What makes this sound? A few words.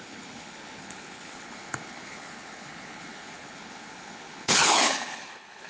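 gunshot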